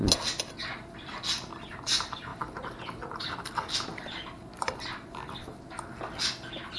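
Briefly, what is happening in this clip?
Eating at a plate: a metal fork clicking and scraping on a ceramic plate and chewing, with scattered sharp clicks throughout.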